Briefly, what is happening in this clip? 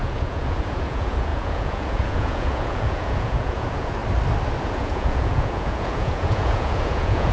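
Rushing whitewater of a river rapid, with wind buffeting the microphone in a low rumble.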